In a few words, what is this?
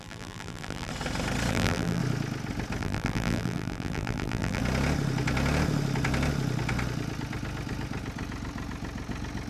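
tractor engine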